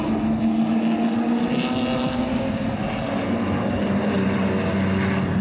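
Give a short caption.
Racing car engines running hard on a circuit, several cars passing in turn, their engine notes climbing and falling in pitch as they accelerate, shift and go by.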